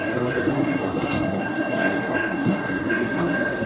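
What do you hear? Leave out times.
Multilevel autorack freight cars rolling steadily past at close range, with continuous wheel rumble, body rattle and rail clicks. Steady high-pitched ringing tones sit over the rumble.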